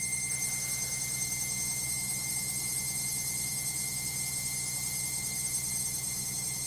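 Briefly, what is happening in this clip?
LOGIK front-loading washing machine on its intermediate spin, the drum turning at a steady speed. The motor gives a steady low hum with steady high-pitched whining tones over it.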